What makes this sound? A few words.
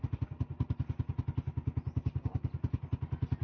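motorcycle engine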